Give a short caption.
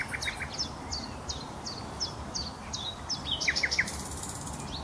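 Common nightingale singing: varied phrases of rapid repeated notes and trills.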